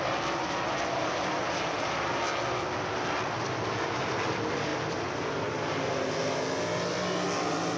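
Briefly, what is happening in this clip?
A pack of USAC Silver Crown open-wheel race cars running around the dirt oval, many engines at once with pitches rising and falling as drivers get on and off the throttle.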